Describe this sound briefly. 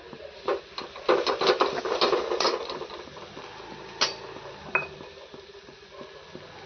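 A metal spoon scrapes and clinks against an aluminium pan as a thick onion-tomato masala gravy is stirred.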